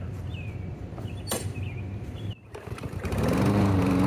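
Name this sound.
lawn mower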